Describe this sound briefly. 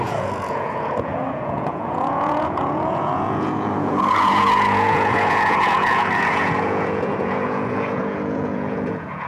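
Drift cars' engines revving up and down as the drivers work the throttle, with tyres screeching through the slide.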